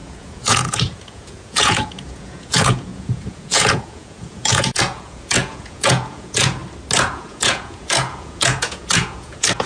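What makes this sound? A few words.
slime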